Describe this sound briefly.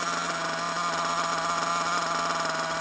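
Nitro RC buggy's small glow-fuel engine idling steadily at an even, unchanging pitch.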